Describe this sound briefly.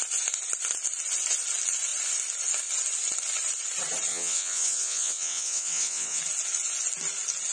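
Oil sizzling steadily in an aluminium pressure cooker as chopped onions and curry leaves fry, with scattered sharp crackles and knocks.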